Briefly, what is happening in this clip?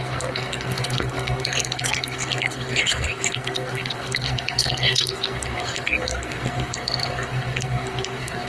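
Cats chewing and mouthing soft cooked chicken and liver close to a microphone: faint wet chewing clicks and smacks, scattered and irregular, over a steady low hum.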